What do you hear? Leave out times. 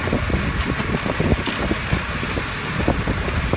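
Wind buffeting the microphone and water rushing along the hull of a fishing boat at sea, over the boat's engine.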